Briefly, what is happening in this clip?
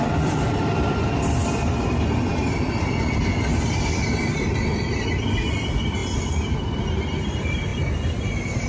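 WAP-7 electric locomotive hauling LHB coaches passing close by.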